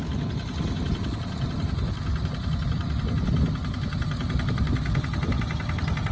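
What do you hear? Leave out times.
Kubota two-wheel walking tractor's single-cylinder diesel engine running steadily under load as it pulls a loaded trailer.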